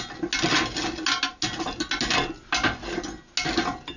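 Metal fire tongs scraping and clattering around inside a small round homemade stove, raking the ash off the grate because the stove has no grate shaker. The strokes are uneven and come about two to three a second.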